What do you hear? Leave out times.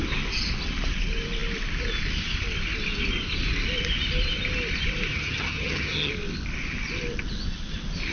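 Pond ambience: frogs and birds calling over a low wind rumble.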